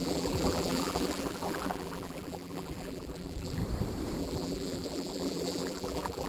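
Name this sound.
sea waves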